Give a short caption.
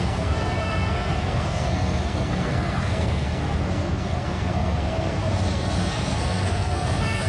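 Lowrider cars running on an indoor arena floor, a steady low engine din mixed with crowd chatter that echoes in a large hall.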